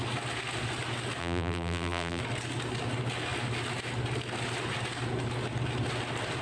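Steady low hum under a loud, even rushing noise, unchanging throughout.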